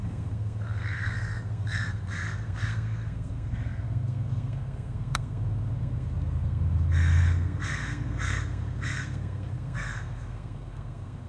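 American crows cawing in two runs of short harsh caws: about four in quick succession half a second in, and five or six more starting about six and a half seconds in. Two sharp clicks and a steady low hum run underneath.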